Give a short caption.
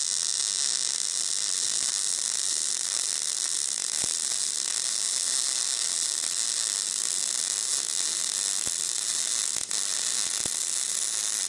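Electric arc welding a steel shaft end into the weld-prep counterbore of a shrink-fitted crank web: a steady crackling hiss with a few sharp pops.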